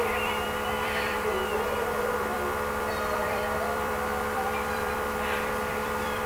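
Steady electrical hum, with faint wavering tones underneath.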